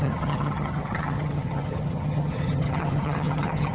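Low steady rumble of a moving chairlift ride, with a few faint clicks and knocks from the lift.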